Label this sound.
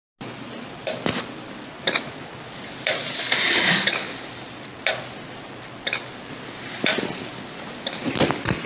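solenoid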